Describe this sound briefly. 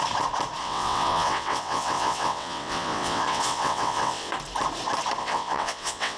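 Airsoft guns firing in rapid strings of shots, several bursts one after another with short gaps between them.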